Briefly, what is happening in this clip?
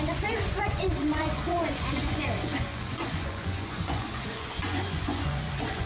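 Fried rice stir-frying in a steel wok: a steady sizzle with a metal spatula scraping and tossing the rice.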